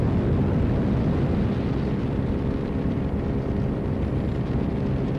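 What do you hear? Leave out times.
Paramotor engine and propeller running steadily in flight: a constant, even drone with wind noise on the microphone over it.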